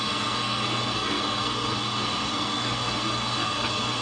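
Steady low electrical hum with fainter steady higher tones from running computer equipment, unchanging throughout.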